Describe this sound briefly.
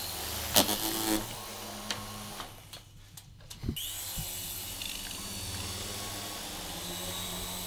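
Small electric rotor motors of a toy RC helicopter whirring, their pitch wavering up and down, with a few short breaks.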